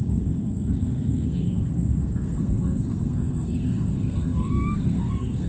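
Outdoor ambience: a steady low rumble with faint, short chirping calls about twice a second, then a few thin rising-and-falling whistled calls near the end.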